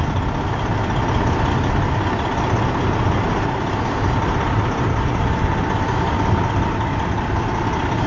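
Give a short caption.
Diesel semi truck engine running steadily, with a constant high whine over the rumble.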